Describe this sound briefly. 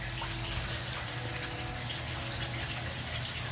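Koi pond water dripping and trickling over a steady hiss, with a few sharper drops.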